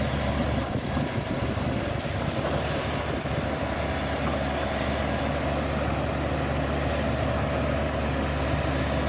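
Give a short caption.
Hitachi crawler excavator's diesel engine running steadily as it digs a slope.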